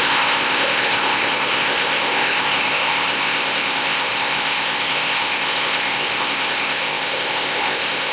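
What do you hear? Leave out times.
Band sawmill blade cutting lengthwise through a large teak log, a steady hissing saw noise.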